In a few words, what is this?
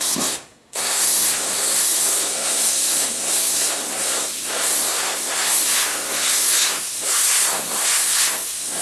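airbrush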